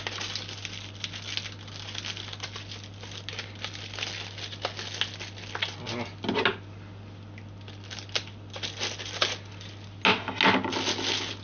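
Clear plastic packaging bag crinkling and rustling as the cable tester unit is handled and unwrapped, with two sharp, louder crackles a little before the end.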